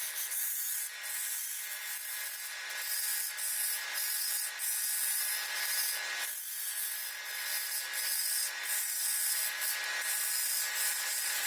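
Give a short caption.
A hand-held turning tool cutting a spinning wooden blank on a lathe: a steady scraping hiss of shavings coming off, broken by short gaps where the tool eases off, over a faint steady whine from the lathe.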